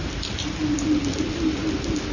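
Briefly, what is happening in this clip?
Steady rain falling on wet pavement.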